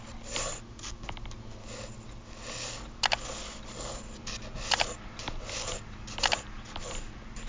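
Graphite pencil sketching on drawing paper, picked up close by a clip-on microphone: short scratchy strokes one after another, about one or two a second, with a few sharp ticks among them.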